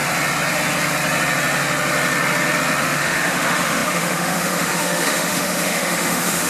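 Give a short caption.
New Holland TM140 tractor engine running steadily, driving a Shelbourne arm-mounted flail hedge cutter whose spinning flail head mows roadside grass; a continuous machine drone.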